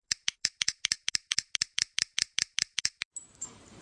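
A quick, fairly even run of sharp, light clicks, about seven a second, lasting about three seconds and then stopping, followed by a faint hiss.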